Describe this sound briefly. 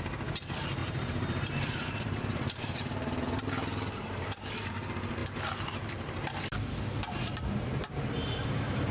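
A spatula scraping and knocking on a large flat metal tawa as pav bhaji is stirred and spread, with many short clacks throughout, over a steady hum of street traffic.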